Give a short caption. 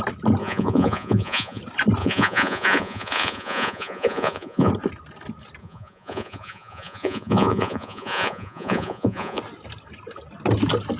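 Irregular knocks, rustles and splashy noises of a fisherman handling line and gear in a small wooden boat, with water lapping at the hull.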